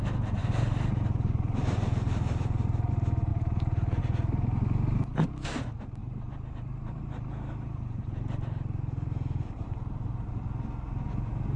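Motorcycle engine running steadily while the bike rolls down a rough gravel track, with a sharp knock about five and a half seconds in.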